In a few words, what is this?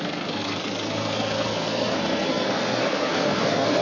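van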